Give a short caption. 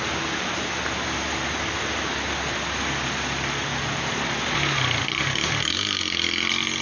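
Steady hiss of heavy rain and running floodwater.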